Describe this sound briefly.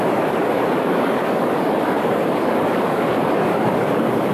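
Fast river rapids rushing steadily.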